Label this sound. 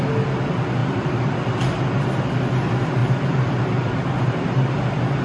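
subway train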